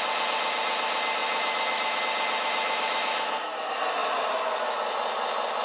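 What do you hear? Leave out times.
Scale RC fire truck running with its roof water cannon spraying: a steady mechanical hum made of many even tones.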